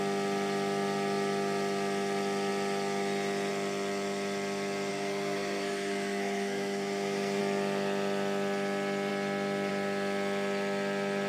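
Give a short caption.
Steady electric hum of a homemade grass chopper running, driven by a salvaged Sanyo water-pump motor turning the cutting blade.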